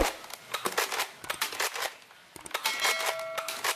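Nerf Surgefire pump-action dart blaster being fired at tin cans and knock-down targets: a fast run of clicks and clatter, with a short metallic ring about three seconds in as a can is hit.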